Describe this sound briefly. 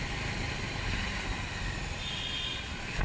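Motorcycle engine running steadily under way, a low pulsing rumble.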